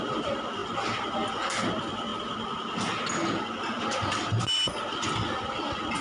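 Ultrasonic plastic welding machine working on a plastic phone-charger casing: scattered clicks and knocks of the part being handled and pressed, with a brief high-pitched tone about four and a half seconds in.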